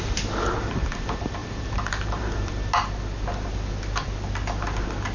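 Small clicks and taps of resin figure parts being handled and tried in place, with one louder click about two and a half seconds in, over a low steady hum.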